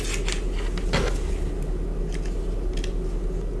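Crinkling of plastic and cardboard packaging, with scattered sharp crackles and clicks, as a 9V battery is pulled out of its blister pack. A faint low hum runs underneath.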